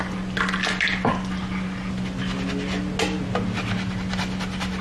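Scattered soft clinks and knocks of a ladle and bowls as soup is served, over a steady low hum.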